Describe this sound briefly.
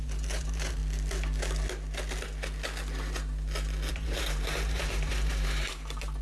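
Small sword-shaped letter opener slitting the packing tape on a cardboard parcel: repeated scratchy cutting and tearing of tape and scraping on the cardboard, over a steady low hum.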